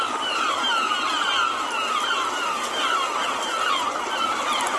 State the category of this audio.
Soundscapes > Nature